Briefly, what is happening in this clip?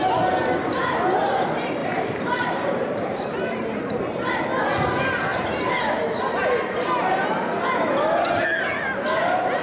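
A basketball being dribbled on a hardwood gym floor during live play, over steady crowd chatter in a large, echoing gym.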